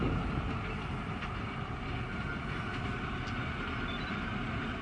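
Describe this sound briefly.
Two Victorian Railways T class diesel-electric locomotives approaching at the head of a passenger train, their engines growing louder as they near.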